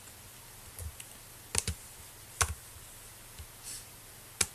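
A few sharp computer mouse clicks spaced out over a quiet room, with two quick ones close together near the end.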